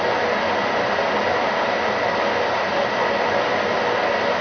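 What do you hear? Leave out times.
Metal lathe and its motor-generator drive running: a constant machine hum with steady whining tones.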